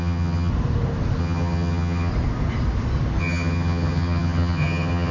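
Steady low rumble of outdoor urban background noise, with two faint short high chirps about three and a half and four and a half seconds in.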